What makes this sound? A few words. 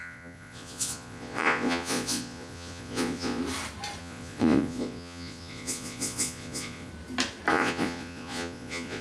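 vacuum pump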